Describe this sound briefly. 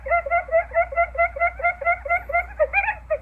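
Recorded quail decoy calls.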